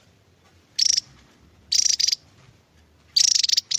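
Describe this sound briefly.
Javan tesia singing.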